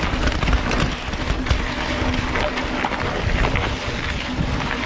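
Mountain bike ridden hard over a rough dirt track: wind on the microphone and tyre noise, with frequent short rattles and knocks from the bike.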